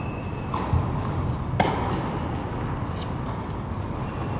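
Tennis ball struck by racket strings during a rally: a thud about half a second in, then one sharp, loud racket hit about one and a half seconds in and fainter hits later, over steady background noise.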